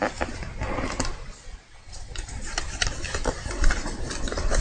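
Hands handling and pressing down glued cardstock pockets: irregular paper rustles, crinkles and light taps on a cutting mat, with a brief lull about two seconds in.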